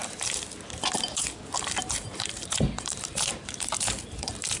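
Pita bread dough being kneaded by hand in a glass bowl, with a spoonful of yogurt being worked in: a quick, irregular run of short, wet, sticky sounds, several a second, as the dough is pressed and pulled.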